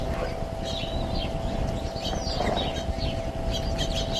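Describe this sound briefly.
Small songbirds chirping and twittering at a seed feeder, short quick calls scattered throughout, over a faint steady hum and a low rumble.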